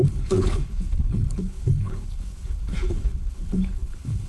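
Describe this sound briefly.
Steady low rumble of wind and water around a small open fishing boat at sea, with irregular knocks and clicks scattered through it.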